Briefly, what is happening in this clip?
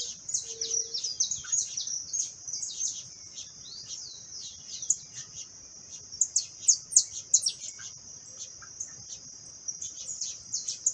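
Saffron finches (canário-da-terra) chirping, with many quick, high chirps in dense bursts over a steady, high insect buzz.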